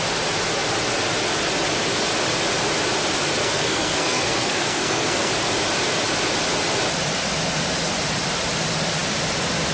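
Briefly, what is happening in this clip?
Dal-processing machinery around a Meyer color sorter running: a loud, steady hiss with a low machine hum beneath it.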